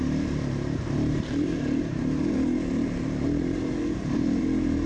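Off-road motorcycle engine running under load, its note rising and falling repeatedly as the throttle is worked on and off along the trail.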